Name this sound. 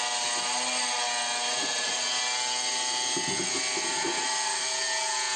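motor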